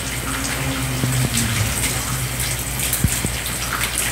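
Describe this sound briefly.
Garden hose spray wand sprinkling water onto plants in a raised bed: a faint, steady hiss and patter of falling water.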